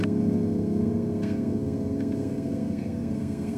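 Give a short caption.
A long held chord from piano and cellos ringing on and slowly dying away, with a few soft clicks over it.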